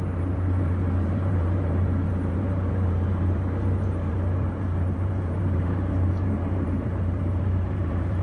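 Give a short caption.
Helicopter hovering: a steady low drone of rotor and engine, muffled through window glass.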